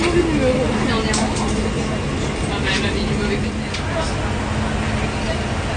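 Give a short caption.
Steady low rumble of an Airbus A330-300 airliner cabin's ambience, with faint background voices and a few light clicks.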